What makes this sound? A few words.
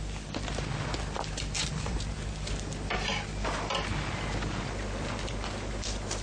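ladle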